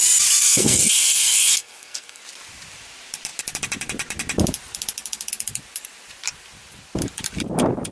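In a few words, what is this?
drill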